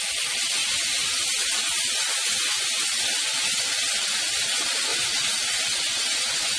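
Ginger and green chilli paste sizzling in hot mustard oil in an aluminium kadai, a steady hiss.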